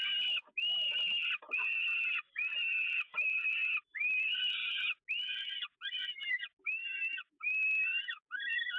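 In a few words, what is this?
falcon chick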